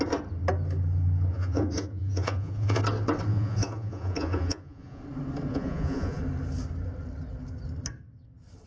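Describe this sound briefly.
Steel wrenches clinking and scraping on the fuel-line fitting of a fuel pump hanger as it is tightened, with many irregular metallic ticks. A low rumble comes and goes.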